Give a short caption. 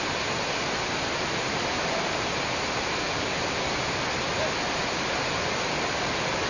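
Steady, even rushing noise of a large indoor badminton hall, with faint voices underneath and a couple of faint knocks.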